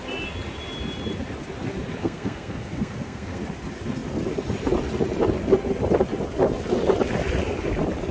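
Rushing water of a river in flood after heavy rain, with wind buffeting the microphone in gusts that grow stronger midway.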